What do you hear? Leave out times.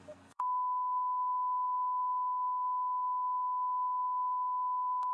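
Two sharp knocks and outdoor noise.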